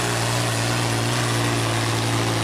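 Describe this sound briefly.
Vintage Volvo truck's turbo diesel engine running at full throttle under heavy load while pulling a weight-transfer sled.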